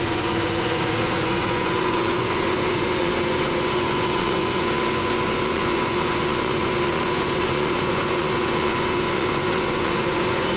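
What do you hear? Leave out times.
RK 74 tractor's diesel engine, heard from inside the cab, running at steady high revs while driving.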